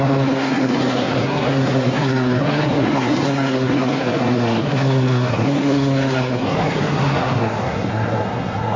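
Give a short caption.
Several racing trucks' turbo-diesel engines running hard as the pack passes, their pitch rising and falling with throttle and gear changes.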